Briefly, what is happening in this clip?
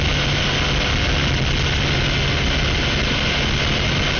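Blade 130X micro RC helicopter's electric motors and spinning rotors, heard from a camera strapped to the airframe: a loud, steady, high whine with a low drone underneath that shifts in pitch a few times as the helicopter flies.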